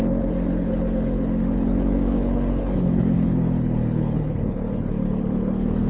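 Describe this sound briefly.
Benelli TRK 702 X motorcycle's parallel-twin engine heard from on board while riding, its revs rising and falling with the throttle.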